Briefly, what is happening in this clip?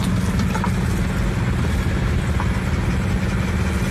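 A steady, low mechanical hum that runs unchanged throughout.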